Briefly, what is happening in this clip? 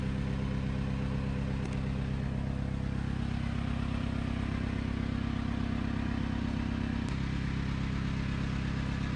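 An engine running steadily at a constant speed.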